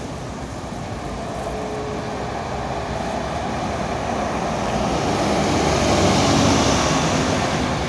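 Tri-axle double-decker bus approaching and driving past. Its engine and tyre noise builds to a peak about six seconds in, then fades as it pulls away.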